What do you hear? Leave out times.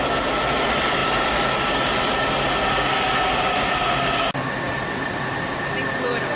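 Washington Metro subway train running into an underground station: a loud, steady rumble of wheels and running gear with high whining tones over it. The sound changes abruptly a few times.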